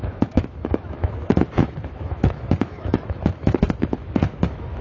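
Volley of aerial firework shells bursting: a fast, irregular run of sharp bangs, several a second, overlapping one another.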